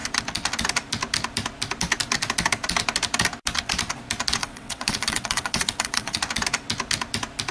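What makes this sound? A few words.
keyboard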